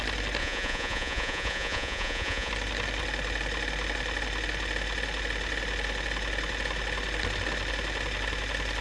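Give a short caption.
Small-gauge cine film projector running, a steady mechanical whir and clatter with a low hum.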